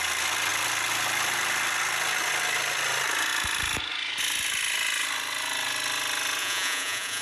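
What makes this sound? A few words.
jigsaw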